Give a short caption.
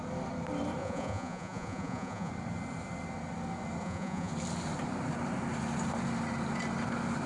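Volvo crawler excavator's diesel engine running steadily under load as it digs and loads soil.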